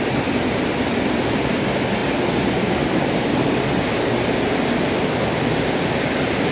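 Steady rushing background noise, like moving air or water, with no distinct sounds standing out.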